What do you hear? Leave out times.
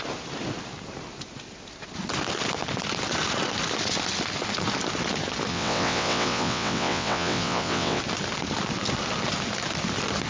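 Rain pattering steadily on the tarp sheeting of a shelter, a dense, even patter of many small drop ticks.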